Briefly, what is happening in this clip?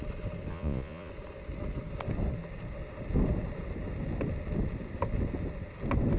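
Scattered sharp clicks and taps of a screwdriver working at the plastic injector wiring harness and connectors on the fuel rail of an Opel Corsa engine. They sound over an uneven low rumble of wind buffeting the microphone.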